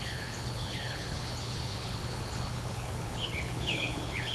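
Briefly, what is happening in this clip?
Wild songbirds singing outdoors in several bursts of quick, down-slurred whistled notes.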